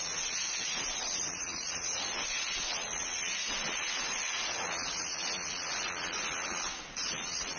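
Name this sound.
airbrush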